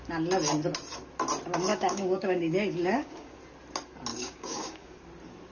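A steel ladle stirring chicken in an aluminium kadai, scraping the pan's side and clinking against the metal. The stirring stops about five seconds in.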